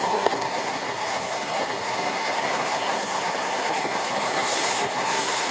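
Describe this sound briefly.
High Speed Train coach running at speed, heard at an open window: steady rushing wind and wheel-on-rail rumble with rapid clicks of the wheels over the track.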